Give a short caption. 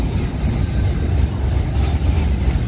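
Double-stack container freight cars rolling past on the rails, a steady heavy rumble of wheels and cars.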